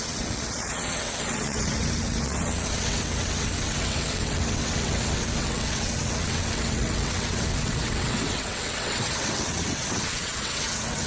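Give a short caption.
A pressure washer's high-pressure water jet hissing and spattering steadily against brick steps, over the steady hum of the machine running.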